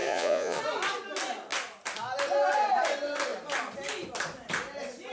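Congregation clapping in a steady, quick rhythm, about four to five claps a second, with raised voices over the clapping.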